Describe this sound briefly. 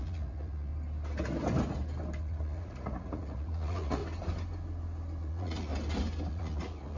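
Recycling truck's engine running steadily, with several scattered clinks and clatters of glass and cans.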